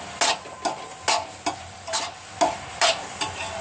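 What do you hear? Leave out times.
Metal spatula stirring beetroot in a kadai, scraping and knocking against the pan over a steady sizzle of frying.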